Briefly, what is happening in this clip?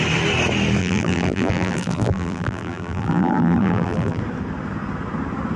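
Road traffic on a rain-wet street.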